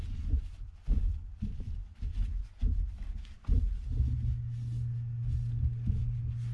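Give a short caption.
Bench-work handling noise on a conventional fishing reel being reassembled.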